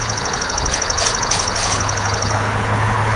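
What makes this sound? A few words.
animal call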